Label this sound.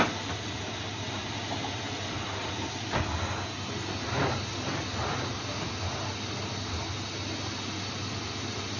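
vacuum cleaner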